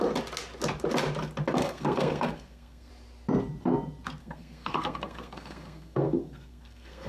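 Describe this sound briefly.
Boards of an old wooden birdhouse being handled and worked apart on a wooden workbench: an irregular series of wood knocks, clacks and short scraping sounds with pauses between them.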